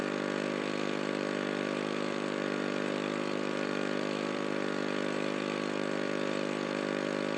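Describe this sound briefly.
Diesel locomotive engine idling steadily.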